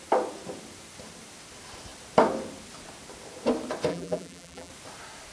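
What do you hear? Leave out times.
A series of sharp knocks and taps, several with a short metallic ring.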